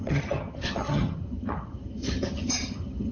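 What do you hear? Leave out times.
Scattered clinks, knocks and rustles of dishes and decor items being handled and moved around.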